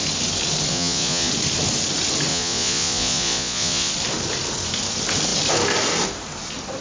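Garden hose spray hissing as it rinses a car's body and splashes onto wet pavement; it swells briefly, then cuts off abruptly near the end.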